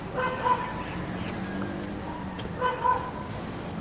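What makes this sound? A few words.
dog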